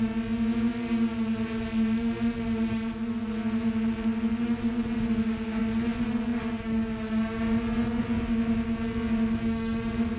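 F330 quadcopter's electric motors and propellers, a steady buzzing hum heard from a camera mounted on the frame. The pitch wavers slightly as the motors adjust to hold the quad in the air.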